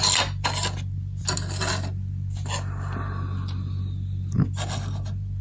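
Handling noises on a cutting mat: a few short scrapes and light knocks as model railway platform pieces and a card building mock-up are slid into place and set down, over a steady low hum.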